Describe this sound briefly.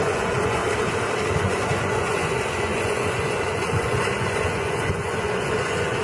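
Walk-behind petrol lawn mower engine running steadily at a constant speed as it is pushed across the grass.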